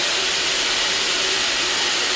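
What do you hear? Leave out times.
Steady roar of Oertli forced-draught natural-gas burners firing steam boilers, a constant blowing rush with faint steady tones over it.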